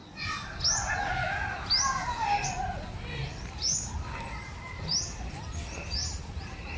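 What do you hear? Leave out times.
Birds calling.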